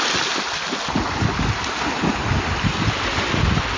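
Wind buffeting the microphone over small waves washing onto a sandy shore.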